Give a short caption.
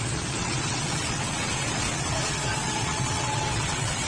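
Sago trunk grating machine running steadily, its motor and spinning toothed drum shredding pieces of split sago trunk into pulp as they are pushed against it.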